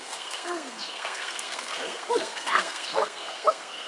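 Shallow stream water running, with a run of short, sharply rising calls, about two a second, starting about two seconds in. A faint high chirp repeats evenly in the background.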